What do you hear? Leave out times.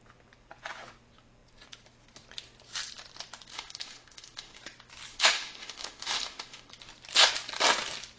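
A 1992-93 Skybox basketball card pack's foil wrapper being torn open and crinkled by hand.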